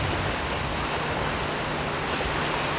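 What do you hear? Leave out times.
Sea waves and surf: a steady rushing wash of water, with a faint low hum underneath.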